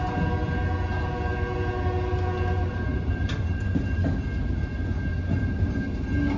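Slow-moving freight train of autorack cars rolling past, a steady rumble of wheels on rail with several steady whining tones over it that fade out for a few seconds midway.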